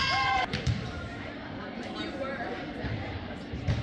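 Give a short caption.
A volleyball being served, hit and bumped in a gym, each contact a sharp smack echoing off the hall. Sneakers squeak on the hardwood floor now and then, over a steady murmur of spectators and players talking.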